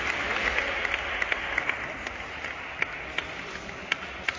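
Spectators at a basketball game applauding, the clapping dying away over a few seconds, with a few single sharp claps standing out toward the end.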